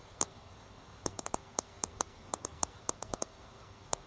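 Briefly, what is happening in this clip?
GQ GMC-320 Plus Geiger counter clicking at random, uneven intervals, some clicks in quick pairs or small clusters, each click one detected count. The radiation comes from uranium-doped glass marbles in a plastic bag, reading about 50 counts per minute against a background of about 19, mostly gamma and beta.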